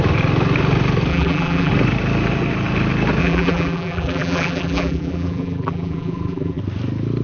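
Suzuki motorcycle engine running at low speed over a stony trail, then settling to a steady idle about four and a half seconds in as the bike comes to a stop.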